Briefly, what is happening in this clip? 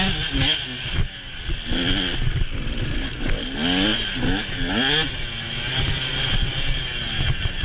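Dirt bike engine on the throttle, its pitch climbing and falling as it revs up and backs off.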